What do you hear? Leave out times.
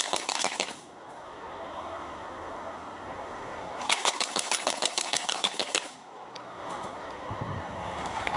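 Evanix Max .25-calibre bullpup PCP air rifle firing.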